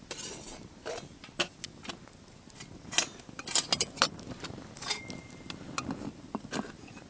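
Metal cookware clinking and knocking as pots are hung on and shifted along a steel crossbar over a small wood fire. The knocks come in quick irregular clusters, and one short metallic ring sounds about two-thirds of the way in.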